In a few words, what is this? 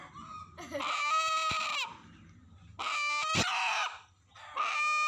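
rooster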